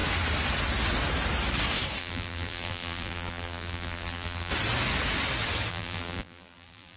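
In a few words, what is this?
burning matches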